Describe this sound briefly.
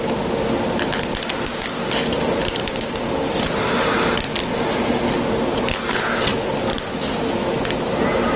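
Scissors snipping a small disc out of a stainless steel hose-filter screen.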